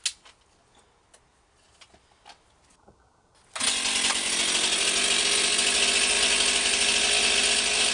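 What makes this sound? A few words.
chainsaw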